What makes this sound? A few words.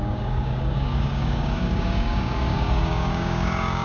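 car engine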